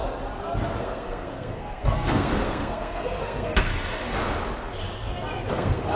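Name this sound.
squash ball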